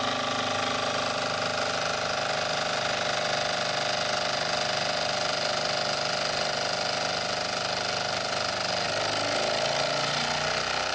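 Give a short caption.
Wilesco D24 model steam engine running and driving its dynamo: a steady mechanical running sound with several held tones that grows gradually louder.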